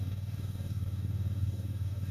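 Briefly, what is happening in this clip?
Dirt bike engine.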